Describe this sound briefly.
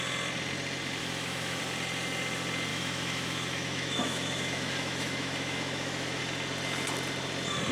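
LS MT125 compact diesel tractor running steadily while it works its front-loader forks.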